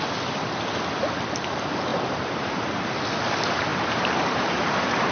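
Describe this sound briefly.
Ocean surf: waves washing in a continuous steady rush of water, swelling and easing gently, with a few brief sharper spikes of spray.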